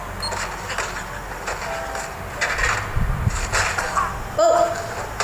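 An anime episode's soundtrack playing back quietly: scattered clicks and knocks, with a low thud about three seconds in.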